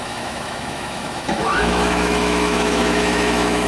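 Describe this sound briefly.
Robot Coupe Blixer 45 chopper/mixer: a steady noisy whir.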